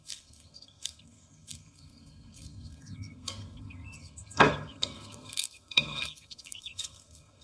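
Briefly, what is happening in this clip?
Raw ground beef being squished and rolled between the hands into meatballs: soft wet squelching and smacking, with a few sharp taps.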